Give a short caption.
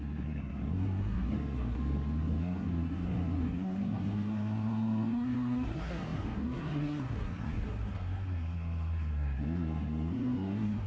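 Turbocharged Yamaha YXZ1000R side-by-side's three-cylinder engine under hard throttle, its pitch repeatedly climbing and dropping as it accelerates and backs off.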